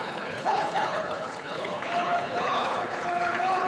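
Several voices shouting over each other above a crowd murmur, with a long drawn-out call in the second half: team members and supporters calling out to the judoka.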